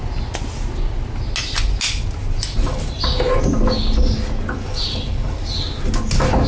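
A few sharp metal clicks as a tap is fitted into its holder, then from about halfway a hand tap cutting a thread into a brass nut, squeaking in short chirps about twice a second.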